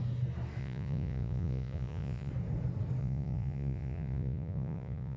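A motor vehicle's engine running steadily with a low hum, over general street noise.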